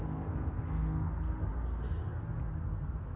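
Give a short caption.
Engine and road noise from a vehicle moving along a city street.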